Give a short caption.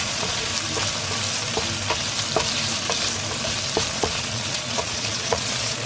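Diced sausage sizzling steadily in a frying pan while a wooden spatula stirs it.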